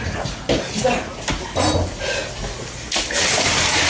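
A few faint knocks and handling noises, then near the end a hiss rises: hot water spraying out under pressure from a leaking pipe.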